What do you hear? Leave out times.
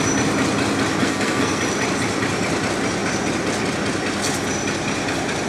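Mehr Express passenger coaches rolling past close by as the train pulls out, a steady run of wheels on rail that slowly gets quieter.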